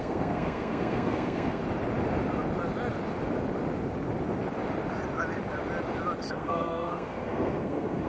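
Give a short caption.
Steady rush of airflow buffeting the camera microphone of a paraglider in flight.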